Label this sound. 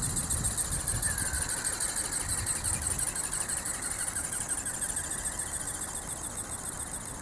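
ornithopter motor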